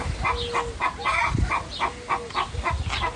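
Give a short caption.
Round chainsaw file held in a PFERD CS-X sharpening guide rasping across the chain's cutters in a few forward strokes, with short repeated animal calls in the background.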